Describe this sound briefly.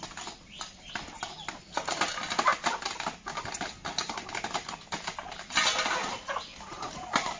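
Chickens and roosters clucking in a yard, with many small clicks and scuffs and a few louder short calls.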